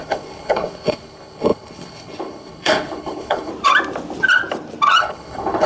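Hand-tool work on a Vespa GTS300's rear end with a 6 mm Allen key: light metal clicks, one sharp metallic knock about two and a half seconds in, then three short strokes about half a second apart.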